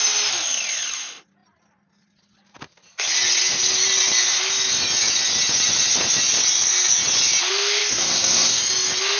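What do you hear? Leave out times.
Handheld angle grinder with an abrasive disc grinding rust off an old steel bill hook blade: a steady motor whine that dips in pitch now and then, over harsh grinding noise.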